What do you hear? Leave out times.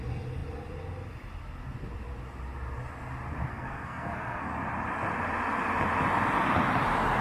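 Outdoor traffic ambience with a low rumble.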